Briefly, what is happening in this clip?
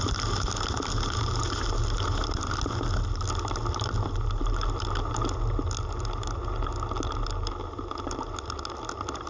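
Heavy rain pattering on a camera housing, with many small drop clicks over a steady low rumble of travel through a wet street.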